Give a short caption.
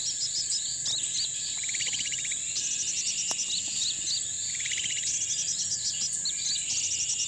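Tropical forest insects sing in a steady high hiss.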